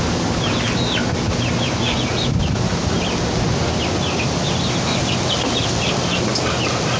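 Chickens cheeping, with many short, high peeps scattered throughout over a steady background hiss. A brief low thump comes about two seconds in.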